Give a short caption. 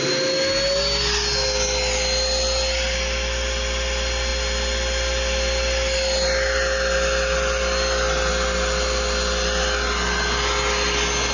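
CNC trim-router spindle running steadily at speed with a high whine, while the machine's stepper motors drive the gantry and add higher tones that rise and fall as it moves.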